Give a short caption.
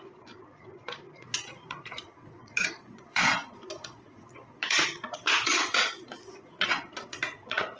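Pen packaging being cut open and handled: scissors snipping, and the clear plastic pen case and card clicking, tapping and rustling against a glass tabletop in irregular sharp clicks, with a few louder clusters.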